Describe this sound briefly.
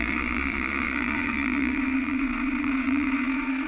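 160 cc pit bike's single-cylinder four-stroke engine running under load while ridden. The pitch mostly holds steady.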